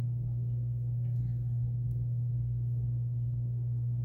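A steady low hum at one unchanging pitch, with a few faint ticks about a second and a half and two seconds in.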